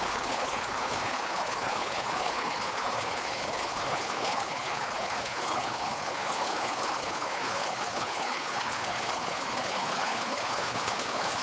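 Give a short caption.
Model train running along its track, heard from a camera carried on the train: a steady, even rolling noise of small wheels on rails and the drive running.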